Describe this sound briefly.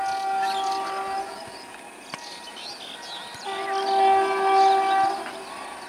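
Train horn sounding two long blasts.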